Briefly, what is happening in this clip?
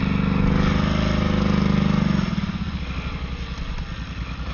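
ATV engine running steadily under throttle, pitch rising slightly.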